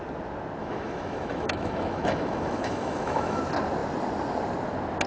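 Street traffic noise: a steady rush that swells through the middle and eases off near the end, as a vehicle passes, with a few sharp clicks.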